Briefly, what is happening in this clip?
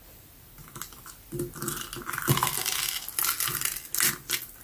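Hands pressing and squishing clear slime mixed with foam beads and sprinkles, making sticky crackles and pops in irregular bursts.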